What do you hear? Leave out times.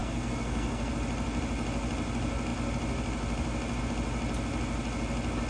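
Bryant gas furnace's fan motor running with a steady hum during its ventilation test before ignition, while the igniter glows.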